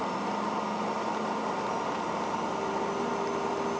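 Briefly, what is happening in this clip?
Western Star quad tipper truck's diesel engine running as the truck drives, heard under a steady, dense hiss of noise.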